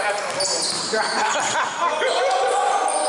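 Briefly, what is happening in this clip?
Basketball game in a large gym: the ball bouncing on the court floor amid players' indistinct shouts and calls, echoing around the hall.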